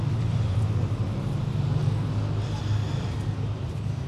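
A motor vehicle engine running with a steady low rumble, amid outdoor street noise.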